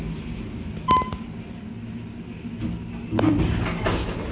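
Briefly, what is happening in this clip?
An Otis traction elevator cab descending.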